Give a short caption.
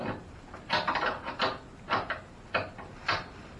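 Irregular clicks, knocks and rattles of bolts, nuts and metal parts being handled while a portable generator's steel frame is assembled by hand.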